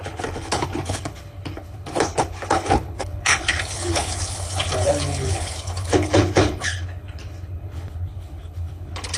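Kitchen tap running into a stainless steel sink as a kiwifruit is rubbed and rinsed under the stream by hand. The water starts about a third of the way in, after a few clicks and knocks of handling, and dies down near the end.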